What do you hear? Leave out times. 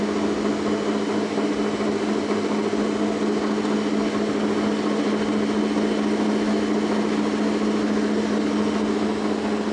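Electric stand mixer (dough-kneading machine) switched on and running, kneading flour, sugar and salt into a dough as water is added. It gives a steady motor hum at one constant pitch.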